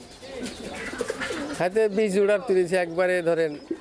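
Domestic pigeons cooing, with a man's voice talking over them for the second half.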